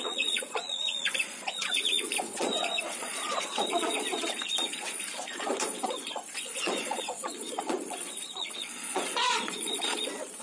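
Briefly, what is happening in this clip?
Domestic chickens clucking softly on and off.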